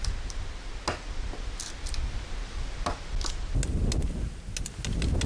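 Small axe chopping into the end of a wooden roof spar stood on a wooden block, hewing one side down. A few sharp chops come a second or two apart, then a quick run of lighter strikes, several a second, near the end.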